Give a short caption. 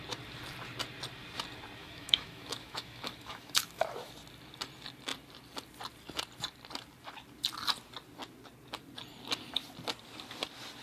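Close-up chewing of butter-cooked abalone: wet mouth sounds with many small sharp clicks and smacks, going on steadily.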